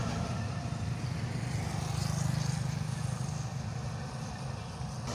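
Heavy diesel truck engines running as traffic passes close by on a hill, swelling to their loudest about one and a half to two and a half seconds in, with a sudden change in the sound near the end.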